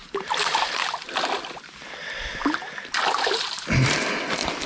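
Dry reeds rustling and fishing tackle clicking, then water splashing about four seconds in where a hooked bass swirls at the surface of the shallows.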